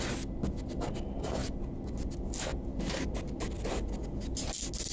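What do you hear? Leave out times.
Cardboard box with paper packing being handled and turned over: irregular rustling and scraping of cardboard and paper.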